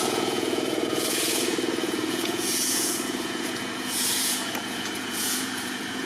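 A motor vehicle's engine hum fading away, with a soft high hiss that swells and dies about once every second and a half.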